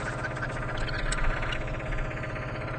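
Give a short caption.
A compact farm tractor runs steadily.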